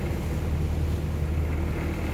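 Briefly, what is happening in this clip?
Small motorboat's engine running at a steady cruise as a low, even drone, with wind on the microphone and water rushing along the hull.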